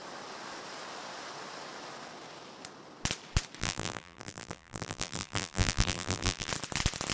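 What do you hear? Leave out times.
World Class Frog Princess fountain firework hissing as it sprays sparks.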